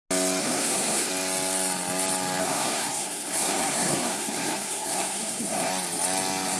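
Petrol brush cutter engine running, its pitch rising and falling as the throttle is worked.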